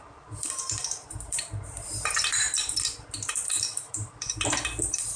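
A metal spoon clinking and scraping against the inside of an aluminium pressure cooker in a run of short, irregular knocks, as ghee is spooned into the pan.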